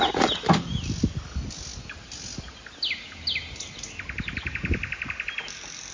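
Hot Wheels toy monster truck rolling down a toy slide and tumbling off it, a short clatter of knocks about half a second in. Small birds chirp throughout, with two falling chirps and then a fast, even trill in the second half.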